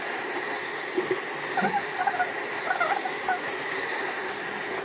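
Hot-air rework gun blowing steadily over a phone's back cover to soften its adhesive: a faint, even hiss with a thin steady whine. A few faint short squeaks come in the middle.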